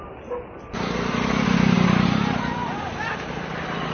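A motor vehicle passing close by: engine and road noise swell up about a second in, peak, then ease off, with voices faintly underneath.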